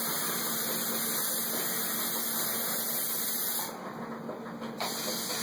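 Aerosol insecticide can spraying in a steady hiss. It stops about three and a half seconds in and starts again about a second later.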